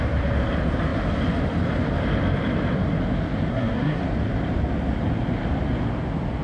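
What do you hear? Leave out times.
Diesel engine of an EMD G-16 locomotive running as it shunts.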